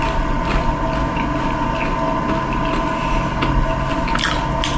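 A person chewing a bite of fried king bolete mushroom with the mouth closed: soft, wet, irregular chewing sounds, with a few sharper clicks near the end, over a faint steady hum.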